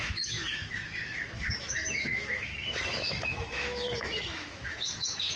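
Small birds chirping in quick, repeated short notes, with a few sharp knocks of handling mixed in.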